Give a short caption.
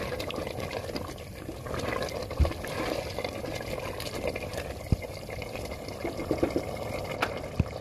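Goat meat curry bubbling and simmering in an open pressure cooker pot, with scattered sharp clicks and knocks as a silicone spatula stirs it through.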